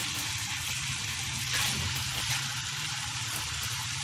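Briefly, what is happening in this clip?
Potato slices sizzling in hot oil in a frying pan as they are stirred with a spatula: a steady hiss, with a low hum underneath.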